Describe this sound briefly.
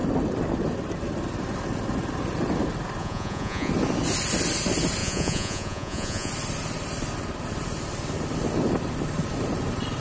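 Wind rumble on the microphone and road noise from riding a motorbike along a wet street, running steadily and loud.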